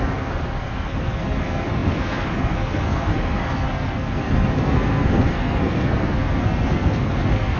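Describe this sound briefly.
Wind buffeting the microphone over choppy sea water, with a faint steady hum beneath it.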